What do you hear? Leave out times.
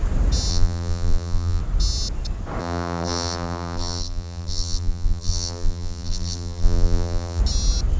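Paragliding variometer beeping in short high beeps, coming in irregular runs, some quick, which signal that the glider is climbing. Under it, wind rushes over the microphone.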